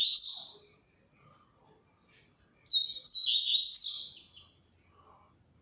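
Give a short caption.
Caged songbird, a Brazilian 'canela branca', singing short high twittering phrases of quick falling notes.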